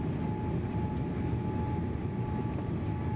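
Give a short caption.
Steady roar of a Boeing 787-8 Dreamliner's engines and rushing air, heard inside the cabin on final approach, with a thin steady high tone running through it.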